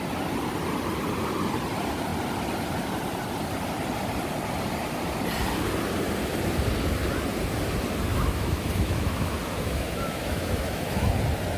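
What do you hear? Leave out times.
Floodwater rushing steadily.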